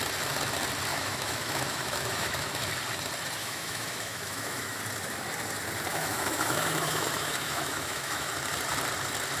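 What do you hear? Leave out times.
Electric model train running on a layout: a model Class 47 locomotive's motor whirs while it and its coaches rattle over the track, swelling louder several times as the train passes close.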